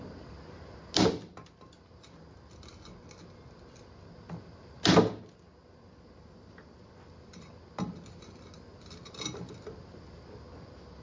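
Hammer blows on a wood block set over a piston seized inside a removed Cockshutt 40 cylinder sleeve, trying to drive the piston out. Two loud strikes about four seconds apart, then a few lighter knocks.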